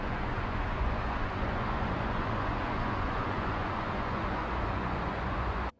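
A steady rushing noise with a low rumble, at an even level, that cuts off abruptly near the end.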